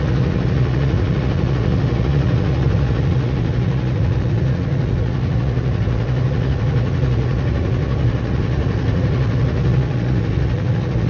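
Logging truck's heavy diesel engine running steadily, a deep even hum with no change in speed.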